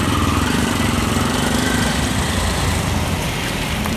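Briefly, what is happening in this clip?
Street traffic: cars and motorbikes passing on a road.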